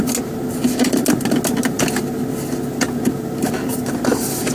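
Small plastic clicks and knocks from the centre-console cup holder cover being flipped and handled, with a quick run of them about a second in. A faint steady hum runs underneath.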